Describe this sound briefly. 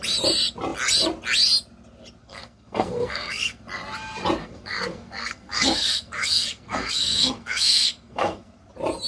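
A 14-day-old piglet squealing over and over in distress while held upside down by its hind legs.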